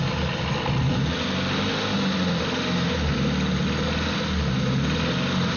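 Nissan 240SX four-cylinder engine running with its valve cover off, revved with a swell about a second in and then wavering in speed. The engine is being run to find a rattle that the owner suspects is rod knock and a friend takes for timing chain slap.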